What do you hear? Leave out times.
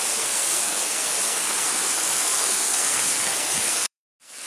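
Mountain river rushing under a wooden footbridge: a steady hiss of flowing water.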